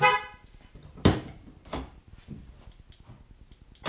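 Ford F-150 power lock actuators clunking in answer to the key fob: sharp clunks a little over a second in, again about two seconds in, and once more near the end, after a brief pitched chirp at the start. The locks responding shows the newly fitted tailgate wiring harness is working.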